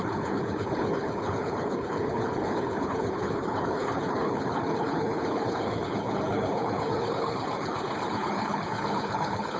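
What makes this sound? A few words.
truck engine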